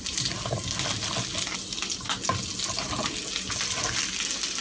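Halved Brussels sprouts frying in hot butter and olive oil in a cast iron skillet, sizzling steadily with scattered small pops, just after being dropped into the pan. Two sharper clicks come close together about two seconds in.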